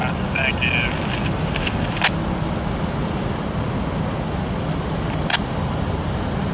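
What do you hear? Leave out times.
A steady low engine rumble, with a few sharp clicks along the way.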